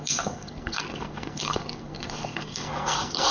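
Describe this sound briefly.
Close-miked chewing and biting of soft, saucy spicy tteokbokki and boneless chicken feet, with wet squishy mouth clicks.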